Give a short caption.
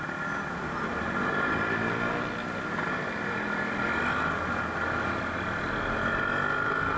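Yamaha Nouvo SX scooter engine idling at a stop.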